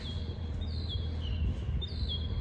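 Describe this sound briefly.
A bird chirping over and over, short falling two-note calls repeated in a steady series, over a low steady hum.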